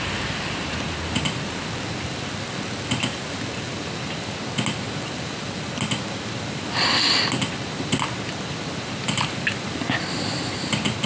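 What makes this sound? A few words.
computer keyboard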